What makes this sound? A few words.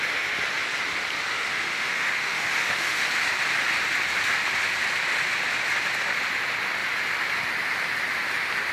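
rain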